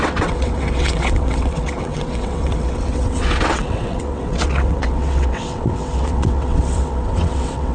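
Upper Deck hockey trading cards handled and flicked through by hand: faint rustling with scattered light clicks of card stock.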